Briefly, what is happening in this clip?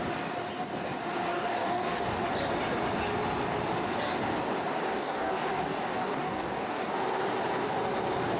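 Steady city traffic noise.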